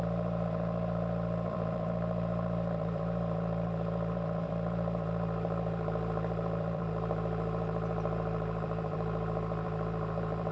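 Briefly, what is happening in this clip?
2016 Subaru WRX's 2.0-litre turbocharged flat-four (FA20) running at a steady fast idle just after a cold start, heard at the quad tips of an axle-back muffler delete.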